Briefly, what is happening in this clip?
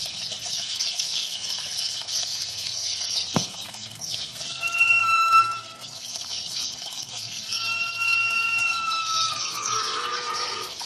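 Experimental live-performance soundscape.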